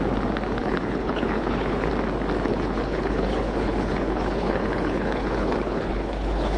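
Steady din of a busy railway platform under a glass-roofed train shed: the low hum of standing electric trains, with passengers' footsteps and rolling suitcase wheels passing.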